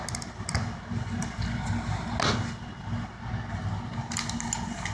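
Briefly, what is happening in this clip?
Chrome combination wrenches clicking and clinking against each other and their rack in a metal toolbox drawer as they are handled. The clicks come scattered and irregular.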